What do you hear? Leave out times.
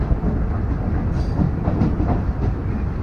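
Train running along the rails, heard from a coach's open doorway: a steady low rumble of wheels on track with scattered clicks and rattles.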